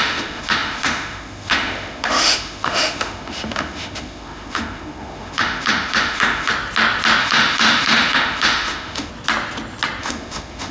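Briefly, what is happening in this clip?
Chef's knife chopping carrots on a plastic cutting board.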